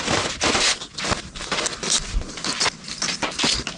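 Electrical cable being pulled off its coil and dragged across a concrete floor: a run of irregular scuffs, clicks and rustles.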